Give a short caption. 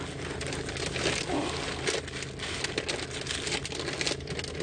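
Paper deli sandwich wrapper crinkling and rustling in a run of small, irregular crackles as fingers fold and peel it around a sub roll.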